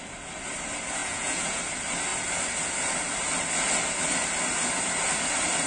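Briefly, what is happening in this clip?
A 'White House' ground fountain firework from Shammah Fireworks spraying sparks with a steady, loud rushing hiss.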